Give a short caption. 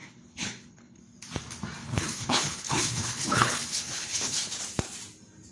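Two small dogs play-fighting on a tile floor.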